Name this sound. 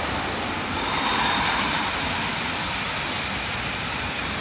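traffic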